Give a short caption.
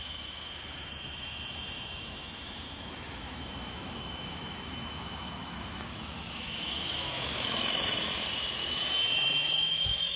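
FX 52 radio-controlled helicopter in flight.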